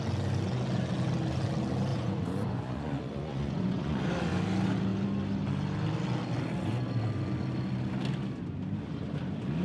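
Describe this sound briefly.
Many demolition derby cars' engines running at once, revving up and down in turn, with scattered sharp crunches of metal as cars ram one another.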